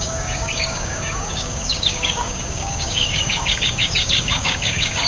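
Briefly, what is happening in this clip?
Outdoor bird calls: scattered short chirps and two fast trills from surrounding birds.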